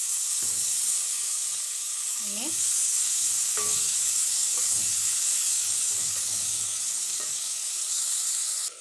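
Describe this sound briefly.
Chopped tomatoes sizzling loudly as they hit hot oil with fried onions and spices in a metal pot, stirred with a wooden spoon, with a few light knocks of the spoon.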